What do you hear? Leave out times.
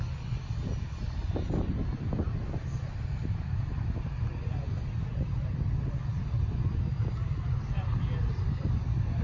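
People talking in the background over a steady low rumble.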